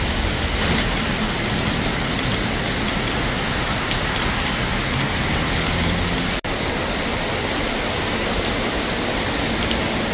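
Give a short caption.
Steady rain and traffic hissing on a wet road.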